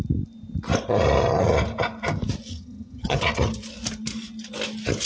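A dog makes one loud, rough, growl-like noise lasting about a second, then sniffs in a run of short, quick bursts with its nose down at a praying mantis.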